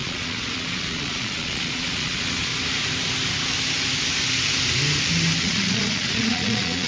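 N-scale model freight train with a model GE ES44AC locomotive running on the track: a steady hiss of wheels on rail and motor whir that grows louder through the middle as the train comes closer, then eases slightly near the end.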